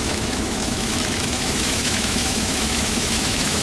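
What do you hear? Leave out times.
A small steel pot of coffee simmering with a steady sizzle on the top of a wood stove.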